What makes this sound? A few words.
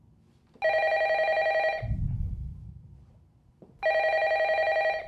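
telephone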